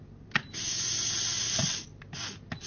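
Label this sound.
toy motor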